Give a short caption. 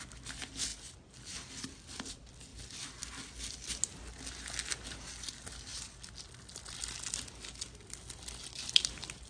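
Fishbowl slime (green slime packed with small clear beads) being squeezed, stretched and kneaded by hand: a continuous dense crackling and crunching of the beads, with sharper louder pops here and there.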